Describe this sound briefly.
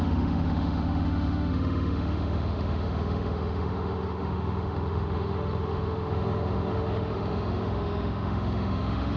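Vincent 1000cc V-twin motorcycle engine with an open straight-through exhaust, pulling hard on the road.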